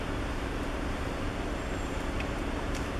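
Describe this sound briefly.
Steady background hiss with a faint low hum, even in level throughout, with a few faint clicks; no distinct rasping strokes stand out.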